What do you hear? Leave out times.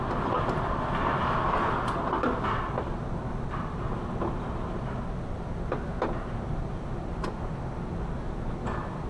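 Wrench working bolts from underneath a car in short, cramped swings: rasping metal-on-metal with scattered sharp clicks.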